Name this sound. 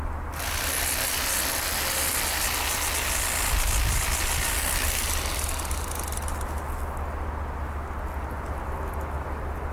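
electric knife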